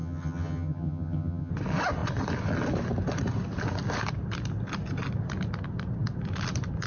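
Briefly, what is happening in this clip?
Scraping and rustling handling noises as a small sanitizer spray bottle and a plastic packet of wet wipes are handled, over a steady low room hum.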